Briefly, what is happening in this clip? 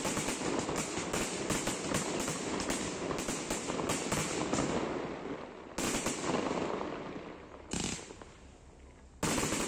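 Professional aerial fireworks display.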